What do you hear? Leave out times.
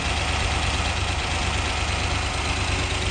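A 1963 Corvette's 327 small-block V8 runs freshly fired.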